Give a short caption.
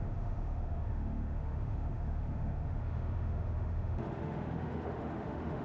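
Diamond DA40's Lycoming IO-360 piston engine idling, a low steady drone in the cabin.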